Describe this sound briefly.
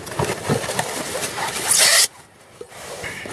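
Interlocking aluminum traction plates clinking and scraping against each other as they are handled, with plastic wrapping rustling.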